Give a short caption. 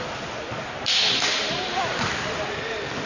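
Basketball dribbled on a gym floor, with scattered bounces and knocks under continuous background chatter and calls from players and spectators, all echoing in a large hall.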